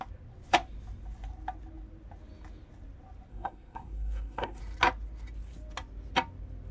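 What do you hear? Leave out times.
Parts of an antique hand-crank box coffee grinder being handled and fitted together: scattered light clicks and taps of metal parts.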